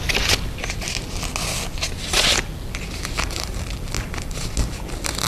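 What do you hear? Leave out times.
Velcro hook-and-loop fasteners ripping apart again and again as paper hearts are pulled off a cloth board: a string of short tearing rips.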